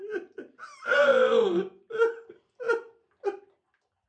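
A man laughing in a quick run of high-pitched bursts, then one longer drawn-out laugh about a second in, then a few short bursts trailing off.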